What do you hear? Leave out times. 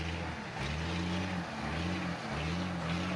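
Star military truck's engine working hard on a sandy off-road track, its pitch rising and dropping several times as it is revved through the ruts.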